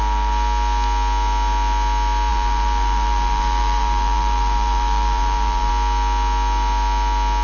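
Steady low electrical hum, like mains hum in the recording, with faint steady higher tones above it and no change throughout.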